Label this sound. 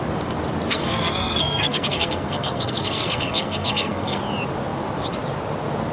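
songbird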